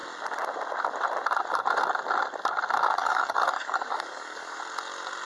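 Peugeot 103 MVL moped's 50 cc two-stroke single running louder with a busy rattle, then settling to a steady idle about four seconds in as the moped slows to stop.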